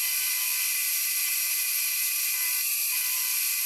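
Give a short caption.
Milling machine spindle running with an end mill cutting into a metal block.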